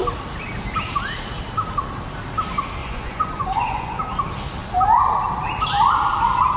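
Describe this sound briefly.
Several birds chirping and calling, with repeated short high sweeping notes and lower whistled notes.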